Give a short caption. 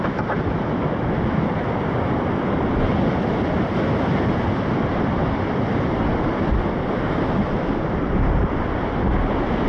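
Whitewater rapids rushing and churning around a packraft on a river swollen by rain, running at about 650 cfs, with wind buffeting the microphone.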